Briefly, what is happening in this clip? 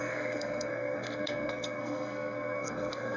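Sharp plastic clicks of buttons being pressed on a handheld antenna analyser as a frequency is keyed in.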